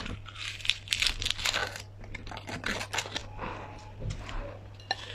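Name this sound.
candy crunching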